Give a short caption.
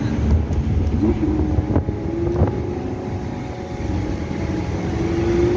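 Car engines and exhausts as cars drive past at a car meet, over a steady traffic rumble, with voices in the background.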